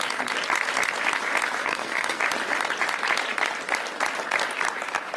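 Applause from a room of people: dense hand clapping that starts all at once and dies away near the end.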